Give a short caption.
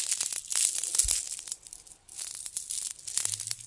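Handling noise from a chunky gold-tone chain bracelet with white beads and gold charms.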